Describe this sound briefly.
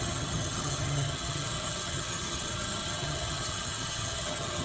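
Steady low mechanical hum of a running motor, with a few faint snips of tailor's shears cutting into fabric.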